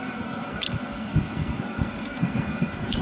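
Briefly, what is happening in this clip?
Milk tea with jelly cubes poured from a bottle into a glass tumbler: liquid splashing and dripping into the glass.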